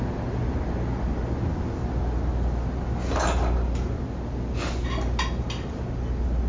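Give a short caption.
A steady low rumble.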